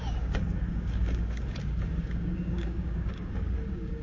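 Steady low rumble of an electric scooter riding along a paved path: the noise of the moving ride, with a faint thin whine coming in near the end.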